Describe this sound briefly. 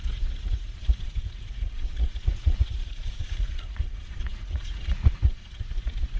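Mountain bike ridden fast down a dirt forest trail: a constant low rumble of tyres and wind on the microphone, broken by sharp knocks and rattles from the bike over bumps.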